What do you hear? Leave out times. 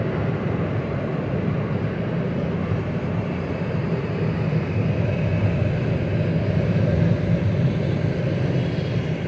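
Freight wagons loaded with tank containers rolling past over a railway overpass.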